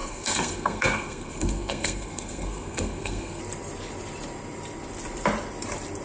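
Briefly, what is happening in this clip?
Chopped vegetables frying in oil in a terracotta pot, a steady sizzle, with a wooden spoon scraping and knocking against the pot.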